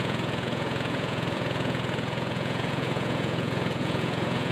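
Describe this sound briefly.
Engine-driven power corn sheller running steadily under load: a constant engine hum with the dense rattle of corn ears being shelled and kernels pouring out.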